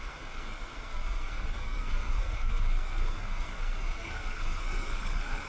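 Mountain stream rushing over smooth granite ledges into a pool, a steady wash of water. A low rumble on the microphone grows stronger about a second in, with one short knock near the middle.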